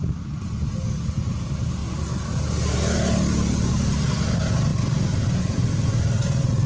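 A motor vehicle's engine running steadily, growing louder about two and a half seconds in.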